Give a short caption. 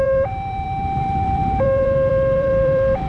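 Level-crossing warning alarm sounding from the horn speaker on the signal mast.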